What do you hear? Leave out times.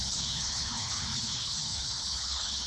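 Steady high-pitched insect chorus, unbroken throughout.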